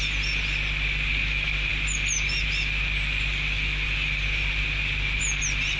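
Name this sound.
bird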